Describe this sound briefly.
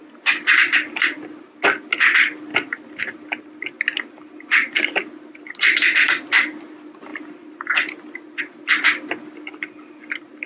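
Plastic toy truck parts clicking and clattering as the claw grabber on a toy crane truck is worked by hand, in short irregular bursts.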